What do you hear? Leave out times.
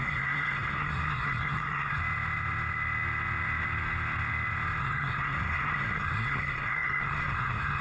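Onboard sound of a motorcycle riding at road speed: steady engine running under a constant rush of wind and road noise.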